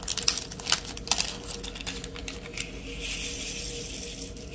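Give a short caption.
Clear plastic protective film on a diamond-painting canvas crinkling and rustling as it is handled.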